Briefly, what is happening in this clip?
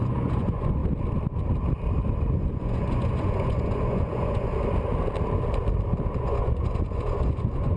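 Loud rush of wind buffeting the microphone of a camera on a road racing bicycle descending at high speed, mixed with road noise from the bike.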